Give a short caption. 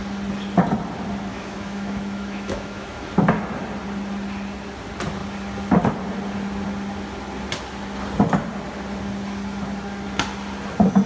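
Kaolin filter press machinery.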